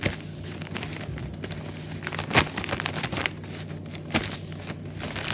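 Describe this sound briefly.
Paper coffee filter being folded and creased by hand: intermittent crinkling and rustling of thin paper.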